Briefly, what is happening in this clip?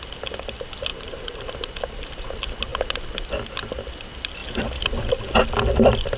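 Muffled underwater sound of a submerged action camera: water sloshing around the housing, with faint crackling ticks throughout.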